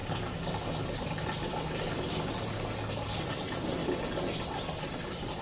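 Water running steadily, like a tap pouring into a tub, with a few faint splashes.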